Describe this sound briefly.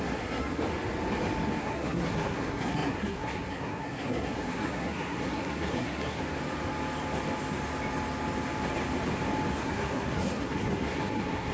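Running noise of a 205 series 3100-subseries electric train, heard inside motor car MoHa 205-3116 at speed: a steady rumble of wheels and motor with a faint whine whose pitch drifts slowly. Occasional rail-joint clicks can be heard.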